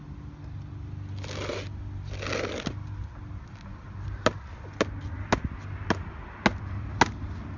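A hammer striking the closed lid of a white plastic MacBook in quick, light, regular blows, about two a second, from about halfway in. Before that, two brief scraping noises.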